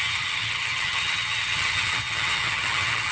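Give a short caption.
Vehicle driving steadily at highway speed: an unbroken rush of road and wind noise over a low engine drone, with no change in speed or pitch.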